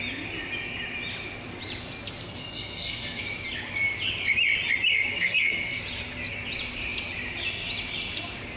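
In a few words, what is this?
bird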